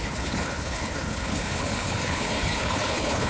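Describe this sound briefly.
Small ocean waves breaking and washing up a sandy beach.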